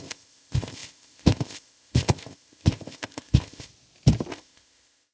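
Man walking barefoot on a creaky rug: seven even footfalls about two-thirds of a second apart, each a soft thud with a short creak and rustle after it, stopping about four and a half seconds in.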